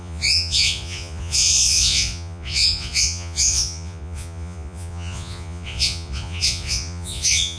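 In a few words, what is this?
lovebird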